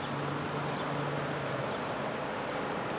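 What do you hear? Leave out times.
Steady outdoor parking-lot ambience.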